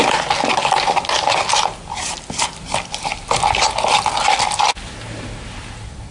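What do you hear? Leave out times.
Wooden spatula stirring corn starch and sugar into orange juice in a plastic measuring jug: a dense run of quick scraping, clicking strokes against the jug.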